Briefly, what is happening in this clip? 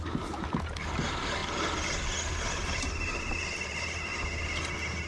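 Water trickling and lapping against the hull of a sea kayak moving over calm sea, over a steady low rumble.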